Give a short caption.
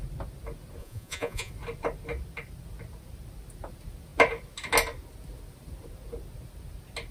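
Irregular light metallic clicks and taps of a wrench and hand tools working on fittings in a boat's engine bay.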